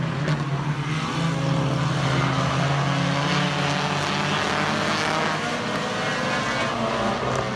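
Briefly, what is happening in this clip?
Engines of a pack of compact stock cars racing on an oval, several heard at once, their pitch rising and falling in sweeps as the cars pass and work through the turns.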